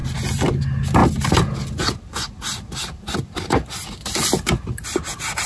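Paper and card pages being handled and rubbed against each other, with a few light knocks.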